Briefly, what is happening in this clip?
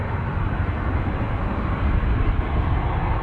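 Airbus A320-family jet airliners on final approach passing low overhead, one after another. Their engines make a steady deep rumble and hiss with a thin high whine, and sweeping whooshes rise and fall in pitch as each aircraft goes by.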